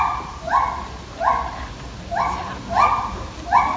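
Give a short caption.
Siamang gibbons in a calling display.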